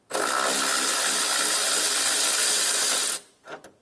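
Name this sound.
power ratchet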